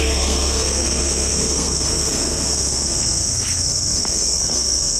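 Steady high-pitched chirring of an outdoor insect chorus. A low rumble underneath fades away over the first few seconds.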